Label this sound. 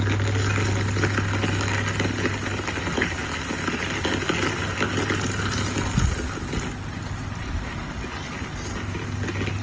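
rain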